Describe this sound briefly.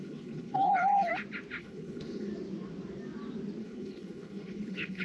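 A cat crunching dry kibble from a bowl.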